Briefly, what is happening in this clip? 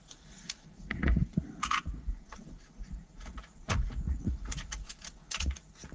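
Plastic centre-console trim being handled and worked loose by hand: scattered clicks, scrapes and knocks.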